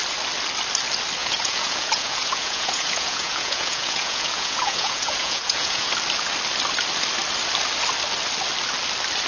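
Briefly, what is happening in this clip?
Heavy rain falling steadily on a camping tent roof, a dense even hiss with many single drop hits standing out.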